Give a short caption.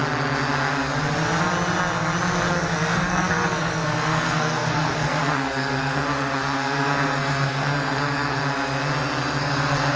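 Six motors and propellers of an S650 hexacopter whining steadily, heard from on board, with the pitch wavering as the throttle changes.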